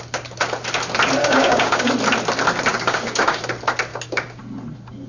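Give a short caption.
Audience applauding.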